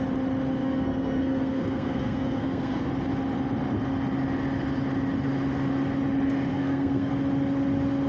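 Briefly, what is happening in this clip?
Passenger train running at steady speed, heard from inside the carriage: a constant rumble of wheels on rails with a steady low hum.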